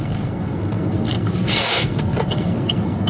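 Road noise inside a moving 2016 Chevy Malibu: a steady low rumble of tyres and engine, with a brief hiss about one and a half seconds in.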